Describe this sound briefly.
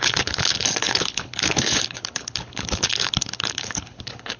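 Clear plastic parts bag from a Lego set crinkling and rustling as it is handled and opened to get at the pieces.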